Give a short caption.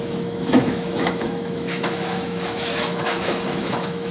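Scattered clicks, knocks and light metallic rattles of a drill press's quill, spindle and feed-handle hub being worked by hand, over a steady hum.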